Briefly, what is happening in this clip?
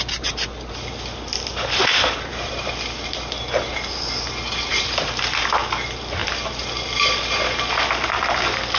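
Dry, chunky potting mix of bark and perlite crackling and rustling as a hoya's root ball is worked out of a terracotta pot and pulled apart by hand, with gritty scrapes against the clay.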